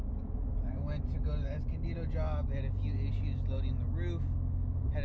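Steady low rumble of road and engine noise inside a moving pickup truck's cabin, with a man's voice heard over it on and off.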